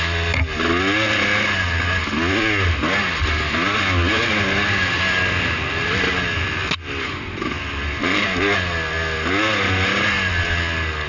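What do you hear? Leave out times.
Engine of an off-road trail vehicle running under riding load, the revs rising and falling again and again as the throttle is worked.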